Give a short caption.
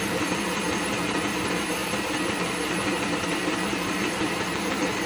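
Stand mixer running steadily, its whisk beating a whipped egg-and-sugar batter.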